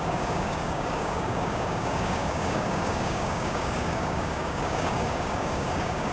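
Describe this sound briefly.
Steady road noise inside a car's cabin at freeway speed: the tyres hissing on wet pavement.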